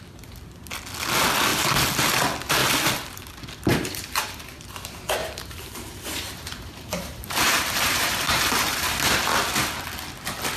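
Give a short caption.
Crinkling and crackling of a Blizzard Blanket's foil-like reflective sheet as it is handled and taped down around a casualty, in irregular spells with quieter gaps.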